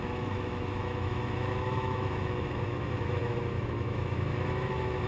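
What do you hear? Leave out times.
Snowmobile engine running steadily at low speed.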